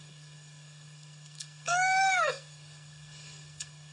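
Scissors snipping through mustache hair, two faint clicks. Between them, about two seconds in, a short high-pitched wail holds its pitch and then falls away at the end.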